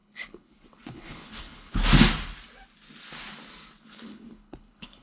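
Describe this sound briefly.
Soft rustling and handling noises with a few light knocks, from someone shifting about inside a closet against its door.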